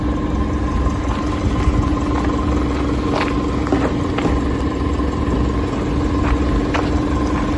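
Toyota Hiace's 1TR four-cylinder petrol engine idling steadily, with a few short clicks over it.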